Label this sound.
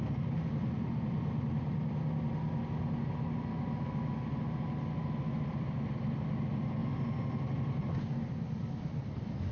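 bus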